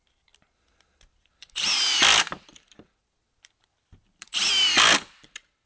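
Milwaukee Gen 3 Fuel impact driver on its speed-3 setting driving star-drive screws into a wooden board: two short bursts, each under a second, about three seconds apart. Light clicks come between them as the next screw is set.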